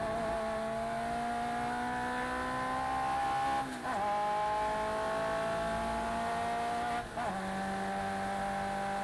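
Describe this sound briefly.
Galloway Sports 1300 clubman race car's engine at racing speed.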